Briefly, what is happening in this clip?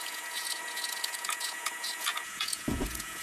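Scattered light clicks, taps and metal clinks of tools and parts being handled at a workbench, over a faint steady high hum.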